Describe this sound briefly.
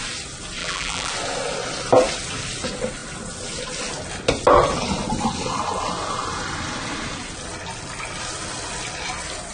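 Water spray hissing steadily over dishes, as in rinsing dishes under a sink sprayer, with three sharp knocks.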